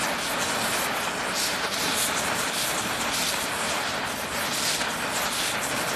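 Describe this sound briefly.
Oxy-fuel torch flame hissing steadily as it heats a small piece of steel.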